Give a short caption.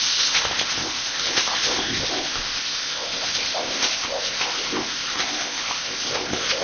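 Slices of pork belly sizzling steadily on a grill tray, a continuous hiss full of small crackles. Close chewing and mouth sounds, with light clicks of chopsticks, come and go over it.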